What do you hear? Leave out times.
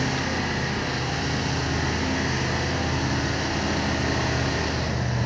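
Engine of a modified off-road trial car running steadily under load as it crawls up a rock slope.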